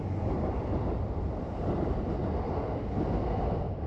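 Steady low rumble of city street noise around a railway station, with no single sound standing out.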